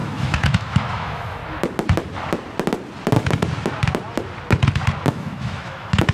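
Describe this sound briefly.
Aerial firework shells bursting in rapid salvos: clusters of sharp bangs and crackles, with brief lulls between salvos.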